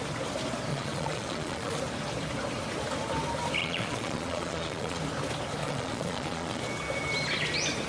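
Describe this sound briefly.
Steady rushing background noise, with birds chirping now and then.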